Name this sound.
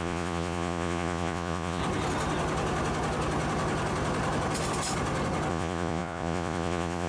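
mortar and pestle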